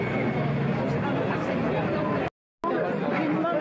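Crowd chatter: many people talking over each other at once, broken by a sudden silent gap of about a third of a second a little past halfway.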